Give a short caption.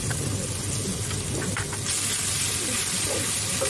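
Crushed garlic frying in hot oil in a pan.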